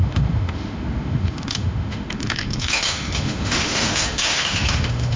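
Wire supermarket trolley rattling and clattering as it is pulled free of a nested row of trolleys, after a few light clicks. The clatter is loudest from about one and a half to four and a half seconds in.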